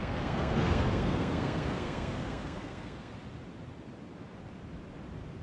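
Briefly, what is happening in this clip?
Ocean surf breaking and washing up a sandy beach.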